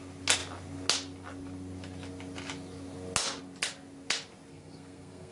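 Steady low electrical hum from a capacitor bank charging, broken by about five sharp snaps.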